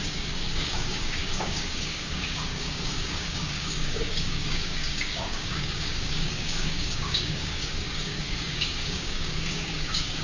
stolzembourg, old copper mine, water dripping
The sound of dripping water inside a side drift of the mine. - La mine de cuivre - De Kuipermijn
Stolzemburg, alte Kupfermine, Wassertropfen
Das Geräusch von tropfendem Wasser in einem Seitenteil der Mine.
Stolzembourg, ancienne mine de cuivre, eau qui goutte
Un bruit d’eau qui goutte dans une galerie latérale de la mine.
Project - Klangraum Our - topographic field recordings, sound objects and social ambiences